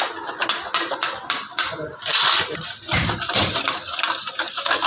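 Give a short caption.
A utensil stirring salad sauce in a bowl.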